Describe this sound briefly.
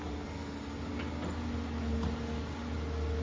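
Doosan excavator's diesel engine running at working speed, its note changing as the hydraulics take load.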